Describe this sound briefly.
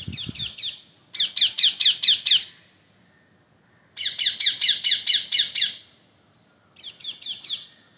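Rose-ringed parakeets calling.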